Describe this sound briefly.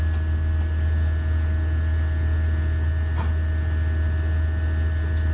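Škoda Vagonka EJ575 electric multiple unit running, heard from inside the carriage: a steady low drone with several steady whine tones.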